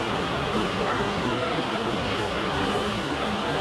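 Steady rushing air noise with a faint low hum from an electric drum fan running.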